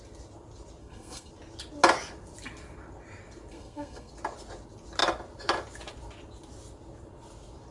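A few short knocks and clicks of things handled on a table, the loudest about two seconds in and three smaller ones a few seconds later, over a low steady hum.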